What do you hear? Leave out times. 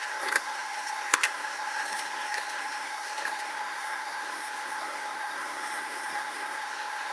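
A machine running steadily, a constant hum with a single steady whine.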